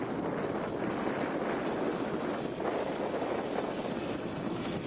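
Zenoah G-62 two-stroke gasoline engine of a large radio-controlled Cessna 182 model, running steadily and turning a three-bladed carbon-fibre propeller.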